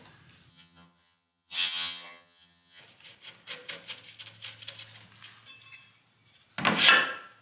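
Wooden parts being handled against a wood frame: a plywood panel and small wooden spacers knocking and scraping on 2x4 framing while the panel is set plumb. There are two louder knocks with scraping, about one and a half seconds in and near the end, the second the loudest, and light taps between them.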